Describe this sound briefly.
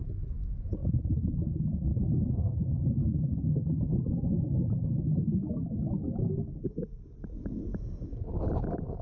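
Scuba diver breathing underwater through a regulator: long stretches of exhaled bubbles rumbling and gurgling.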